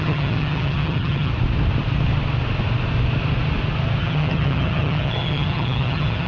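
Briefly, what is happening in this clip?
Steady wind noise on an action camera's microphone while riding through heavy rain in traffic, with a strong low rumble under an even rush of rain and road noise.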